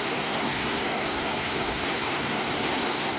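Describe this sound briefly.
Small waterfall pouring over a rock ledge, heard up close: a steady, unbroken rush of falling and splashing water.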